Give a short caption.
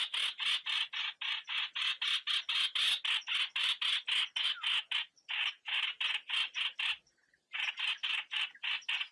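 Chao chảo bulbul giving harsh distress calls.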